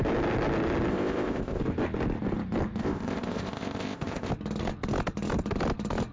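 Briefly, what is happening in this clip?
Mazda RX-7's turbocharged 13B rotary engine running loud and steady at idle, with brief irregular dips in loudness.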